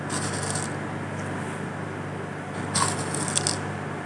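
Spatula scraping and scooping resorcinol powder in a plastic jar, two short faint bouts of scratching, one at the start and one about three seconds in.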